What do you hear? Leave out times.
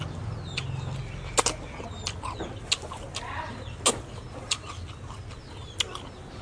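Chickens clucking in the background.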